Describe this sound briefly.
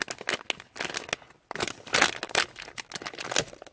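Shiny plastic blind bag crinkled and torn open by hand: a run of crackling rustles.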